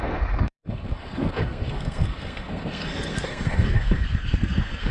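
Wind buffeting the microphone over choppy sea, with water sloshing. The sound cuts out completely for a moment under a second in, then carries on.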